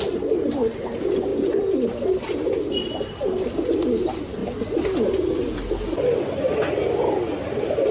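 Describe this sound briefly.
Several highflyer pigeons cooing at once, their low warbling coos overlapping continuously. A few faint clicks come through now and then.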